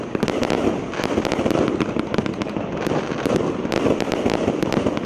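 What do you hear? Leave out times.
A 1-inch, 250-shot firework cake firing shot after shot without a break. Launch bangs and star bursts run together with a dense crackle from the crackling-glitter effects.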